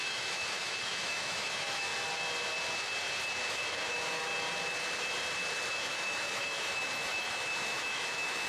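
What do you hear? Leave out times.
O-gauge model trains running on three-rail track: a steady rumble of metal wheels on the rails with a constant high whine.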